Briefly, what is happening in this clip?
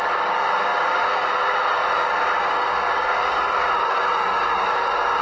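Radio-controlled Case CX85RR rail-road excavator model running steadily, a constant mechanical hum and whine heard close up from on the machine.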